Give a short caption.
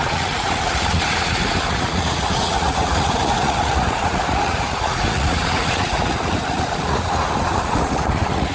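Small waves of the Sea of Azov breaking and washing up the beach in a steady wash, with wind buffeting the microphone.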